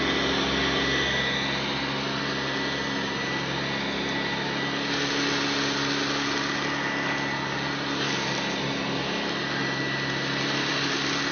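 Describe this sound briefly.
A few sharp clicks.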